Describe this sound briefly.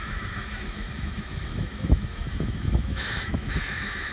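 Steam locomotive letting off steam.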